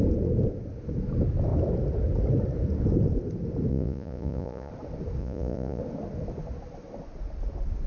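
Loud, muffled, uneven rumble of water moving against an underwater camera housing, swelling and fading every second or two. No dolphin whistles or clicks stand out.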